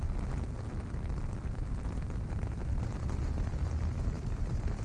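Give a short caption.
Heavy, steady rain falling on an umbrella overhead: a dense, even crackle of drops striking the canopy.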